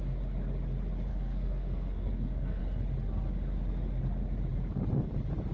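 Steady low ship machinery rumble, with wind buffeting the microphone; a stronger gust hits about four and a half seconds in.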